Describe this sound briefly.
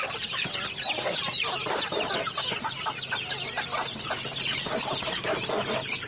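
A flock of chickens, hens and young birds, clucking and calling continuously, many short high calls overlapping.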